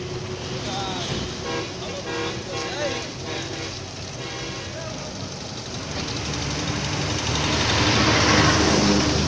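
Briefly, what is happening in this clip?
Street ambience around a walking crowd.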